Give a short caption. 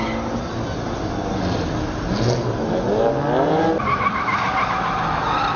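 Car engines revving up and down over and over while tires squeal on the pavement, as cars do donuts.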